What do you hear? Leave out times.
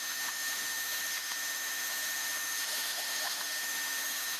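Household vacuum cleaner running with a steady high whine as its dusting-brush nozzle sucks dust from a robot vacuum's brush compartment.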